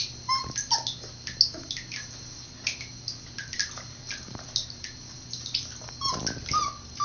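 Border Collie puppy giving a few short, high whimpers, about half a second in and again near the end, while standing in bath water. Under it a tap trickles steadily into the tub with small drips and splashes.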